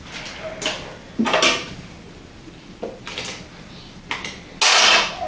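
Raw meat being handled and washed by hand in a metal basin: a series of short wet splashing and squelching noises. The loudest comes about five seconds in.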